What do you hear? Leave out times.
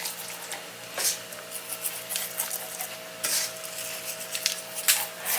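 Hands rubbing coarse salt into the skin of whole tilapia on a wooden board: irregular gritty scratches and small clicks, over a faint steady hum.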